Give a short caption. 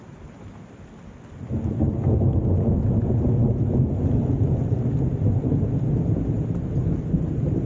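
Thunder rolling during steady rain.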